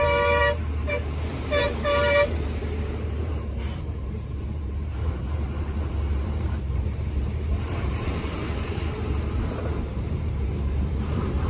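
Bus horn held, cutting off about half a second in, then two short toots while overtaking a truck. After that the bus's engine and road noise run steadily inside the cabin, growing louder near the end.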